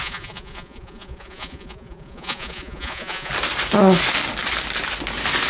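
Clear plastic packets of diamond painting drills crinkling as they are handled: a string of soft crackles, sparse at first and thicker and louder from about two and a half seconds in.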